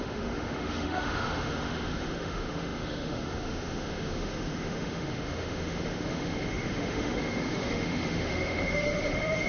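Tsukuba Express electric train at the platform: a steady low hum, then from about eight seconds in a motor whine that rises in pitch as the train gathers speed.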